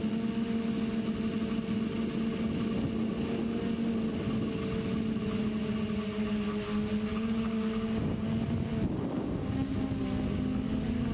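TBS Discovery quadcopter's electric motors and propellers buzzing at a steady pitch, heard from on board with wind rush. About eight and a half seconds in there is a brief rush of noise, and the buzz then settles a little higher.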